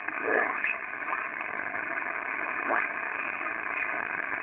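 Heathkit SB-101 shortwave transceiver's receiver hissing with band noise through its speaker, held inside the narrow voice passband. A few short whistles of signals slide past as it tunes, and one rises quickly in pitch about two and a half seconds in.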